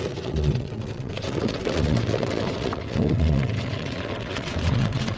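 Rain with large drops hitting the roof and windshield of a moving car, heard from inside the cabin: a dense, steady clatter of drop impacts.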